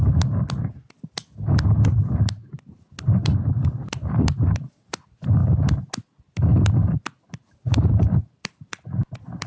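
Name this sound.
rake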